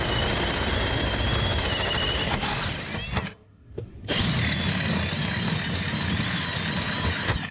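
Power drill running in two long bursts, with a break of about a second near the middle, as it enlarges a hole through a vehicle's firewall. A steady whine rides over the cutting noise.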